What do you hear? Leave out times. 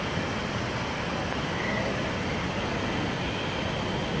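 Steady rushing of water from the man-made waterfalls cascading down the rockwork of the Mirage volcano.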